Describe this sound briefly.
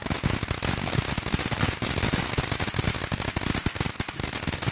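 Ground fountain firework spraying sparks with a dense, continuous crackle throughout.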